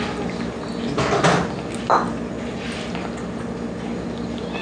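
A cat eating a mix of wet food and dry kibble from a plastic bowl: soft chewing and smacking sounds, with a sharp click about two seconds in.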